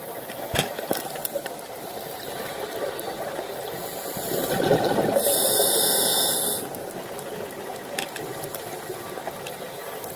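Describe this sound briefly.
Scuba regulator breathing underwater.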